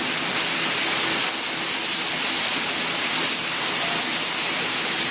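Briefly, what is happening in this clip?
MIG welding arc on 16-gauge steel tubing, a continuous frying hiss in long runs with a few brief breaks, over a steady low hum.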